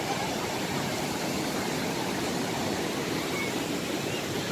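Ocean surf breaking along the beach and against a rock breakwater: a steady, even rush of water.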